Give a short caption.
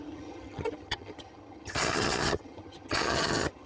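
MIG welder tack-welding a cut-off clamp onto a steel bolt.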